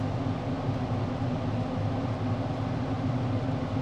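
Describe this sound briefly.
Minced meat sizzling in a frying pan and potatoes boiling in a pot on a gas hob, with a steady low hum underneath.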